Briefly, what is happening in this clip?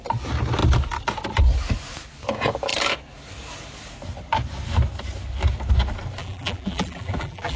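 Scattered clicks, taps and light rattles of hand tools and dashboard trim being worked on to unscrew and pry the trim loose.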